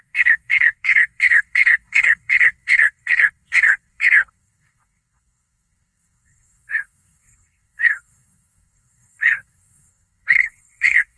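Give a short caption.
Female grey francolin calling.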